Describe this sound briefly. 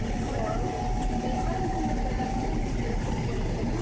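LA Metro Gold Line light-rail train running, heard from inside the car: a steady rumble of wheels on track.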